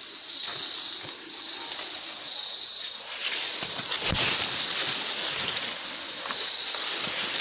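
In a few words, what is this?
insects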